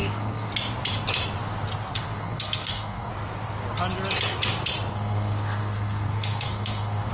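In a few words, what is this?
hand winch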